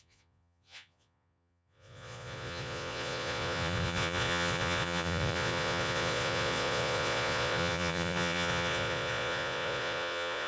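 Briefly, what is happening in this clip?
A few faint clicks.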